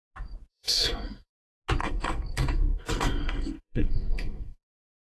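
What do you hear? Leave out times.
Typing on a computer keyboard.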